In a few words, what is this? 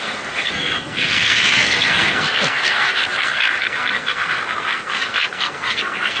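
seagull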